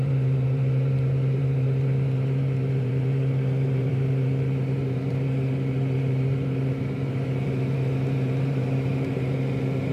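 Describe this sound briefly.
Turboprop airliner's engines and propellers droning steadily in the climb after takeoff, heard from inside the cabin: a strong low propeller hum with a fainter high turbine whine above it.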